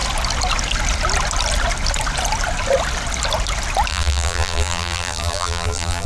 Pačkėnai, Lithuania, under bridge under water - at river
listening to river under railway bridge
30 November 2019, ~12:00